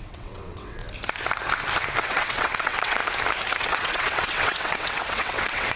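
Audience applauding, breaking out about half a second in and carrying on steadily, after a faint low didgeridoo drone dies away.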